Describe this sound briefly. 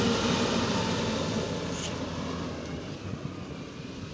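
Case IH tractor's diesel engine pulling a Joskin slurry tanker past at speed.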